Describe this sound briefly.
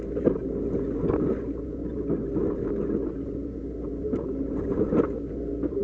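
Doosan DX140 excavator's diesel engine running steadily under load, heard from inside the cab, with scrapes and knocks as the bucket digs into rocky soil and stones tumble.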